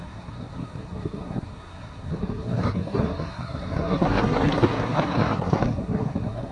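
Towboat's engine running at low speed while towing, with wind buffeting the microphone; it gets louder about two seconds in.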